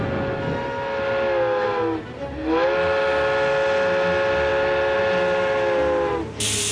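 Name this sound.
steam whistle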